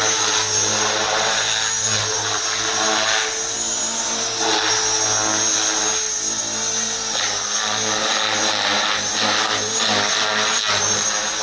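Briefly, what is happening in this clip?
Gartt 450L electric RC helicopter flying 3D.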